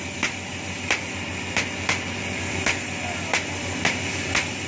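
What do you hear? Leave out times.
Oxy-fuel gas cutting torch cutting steel: a steady hiss from the cutting jet with many sharp, irregular crackling pops as molten metal and sparks blow out of the cut.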